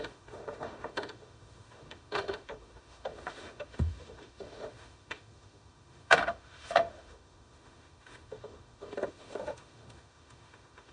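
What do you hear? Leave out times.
Rhythmic chopping.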